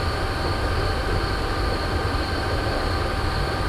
France, Auvergne, WWTP, night, insects, binaural
Moulins, France, 22 May 2011, ~01:00